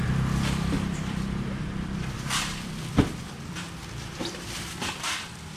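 Low engine rumble of a vehicle fading away over the first few seconds, with scattered knocks and clatter of styrofoam boxes being handled, the loudest a sharp click about three seconds in.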